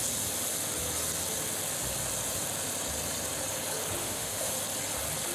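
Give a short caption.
Squid and bell-pepper stir-fry sizzling steadily in a hot non-stick pan, the oyster-sauce mixture just poured in.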